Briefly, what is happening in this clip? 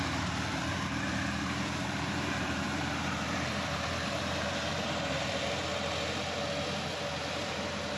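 Sonalika DI-50 RX tractor's diesel engine running steadily under load as it drives a rear rotary tiller through flooded paddy mud.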